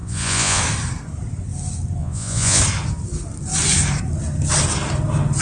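Hands sweeping and pressing dry, powdery red dirt against the sides of a moulded mound: a series of soft gritty swishes, about one a second.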